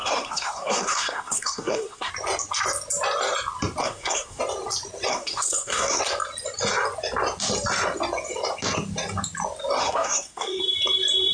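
Fingers squishing and mixing fried rice into saucy chilli paneer on a plastic tray: a run of irregular wet, sticky clicks and squelches.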